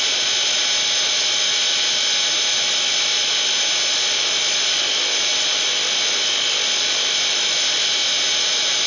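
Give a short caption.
Traxxas electric RC car at high speed, heard from on board: a steady high whine from the motor and drivetrain over tyre and wind noise.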